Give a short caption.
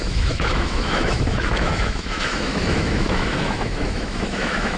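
Mountain bike riding down a rough trail, heard from a chest-mounted camera: tyres rolling over dirt and rock with constant rattling and clatter from the bike, and wind noise on the microphone.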